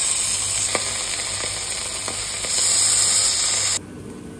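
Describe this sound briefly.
Halloumi cheese slices sizzling in oil in a nonstick frying pan, with small scattered pops.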